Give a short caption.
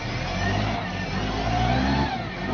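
Motor vehicle engines across a series of edited clips. The first engine runs steadily with a steady hum.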